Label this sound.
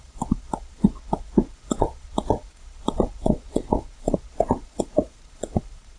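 stylus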